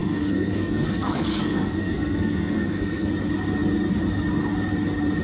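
Large electric stand mixer running steadily, slowly mixing a big batch of butter shortbread dough, with a brief rustling hiss about a second in.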